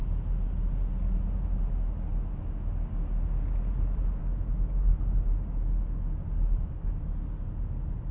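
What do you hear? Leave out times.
Steady low road rumble heard inside a car's cabin while it drives at expressway speed.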